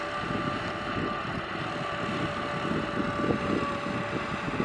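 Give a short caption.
Kubota M6040SU tractors' diesel engines running under load as they pull trailers of rice sacks through mud.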